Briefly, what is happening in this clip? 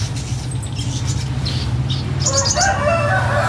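Caged little spiderhunter (sogok ontong) giving clusters of sharp, high chirps several times.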